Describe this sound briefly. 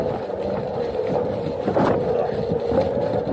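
Onewheel's hub motor whining at a steady, slightly wavering pitch while it rides over rough trail, with a rumble from the ground and occasional sharp knocks from bumps.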